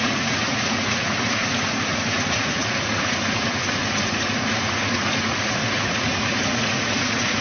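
Steady rushing noise of running water, even and unbroken, with no goose calls standing out.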